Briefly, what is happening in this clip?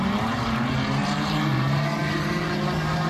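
Two drift cars running in tandem, their engines revving up and down over and over, with tires skidding and squealing.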